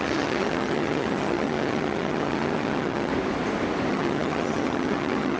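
Steady rumble of a New York City subway train running in the station, even and unbroken.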